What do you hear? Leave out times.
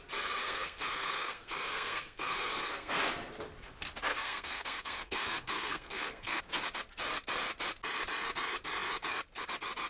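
MIG welder laying short tack welds on car body steel, a few separate crackling bursts.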